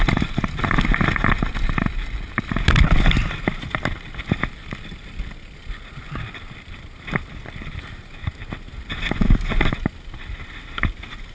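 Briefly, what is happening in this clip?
Mountain bike rolling fast down a rough dirt trail: tyres over roots and rock, the bike rattling with many sharp knocks, and wind rushing on the microphone.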